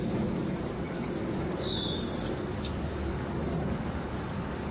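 A bird calling: about four short chirps that slide downward in pitch in the first couple of seconds, the last one the strongest, over a faint low rumble.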